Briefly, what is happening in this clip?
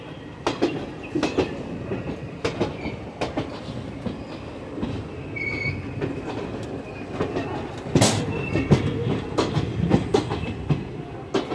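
Indian Railways passenger coaches rolling through a junction's tracks: a steady low rumble of steel wheels on rail, broken by many irregular clicks and clanks as the wheels cross rail joints and points, with a few brief faint wheel squeals.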